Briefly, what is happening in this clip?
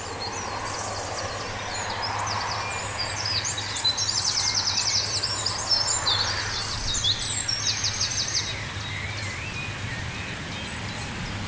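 Birdsong ambience: several small birds chirping and calling, with repeated rapid trills.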